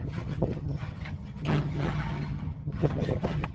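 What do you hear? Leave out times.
JCB 3CX backhoe loader's diesel engine running steadily under load while it digs and moves soil, with irregular knocks and crackles over the engine drone.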